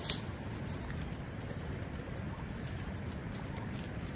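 Rapid, irregular high-pitched ticking, several clicks a second, typical of insects in dry grass, over a steady low rumble of wind. A single sharp click comes just after the start.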